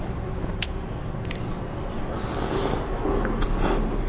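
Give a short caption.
Close-miked eating of large crumbly sesame-topped cookies, some pieces dipped in milk: bites and chewing with many small crunches and crackles, busier in a couple of stretches.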